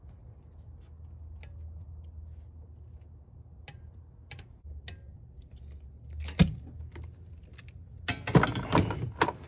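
Metal clicks and clinks from a torque wrench being worked on the high-pressure fuel pump's bolts as they are torqued to 18 ft-lbs. There is one sharp click about six seconds in and a quick run of clicks near the end.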